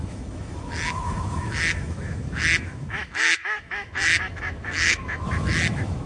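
Ducks quacking: a quick series of about ten loud quacks over a few seconds, over a low steady rumble.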